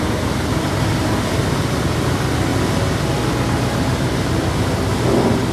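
Steady drone of a ferry underway: the engine hum mixed with rushing wind and churning wake water.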